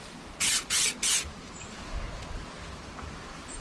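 Small compressed-air paint spray gun triggered in three short hisses in quick succession, about half a second in.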